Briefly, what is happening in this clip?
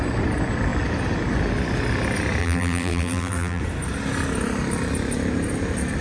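Road traffic on a city avenue.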